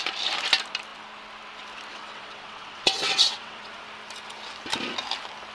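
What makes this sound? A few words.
crab shells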